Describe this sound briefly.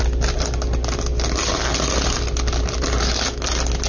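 Thin clear plastic packaging bag crinkling and rustling in irregular bursts as a small aquarium fish net is worked out of it by hand, with a few louder crackles along the way.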